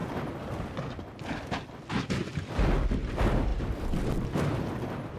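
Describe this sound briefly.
A car with a steel roll cage rolling over down a rocky slope: a series of heavy crashes and thuds as it slams into rock and dirt.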